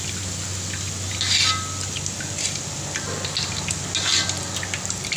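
Hot frying oil dripping and crackling in short, irregular pops as freshly fried shallots drain on a perforated metal strainer over the wok, over a steady low hum.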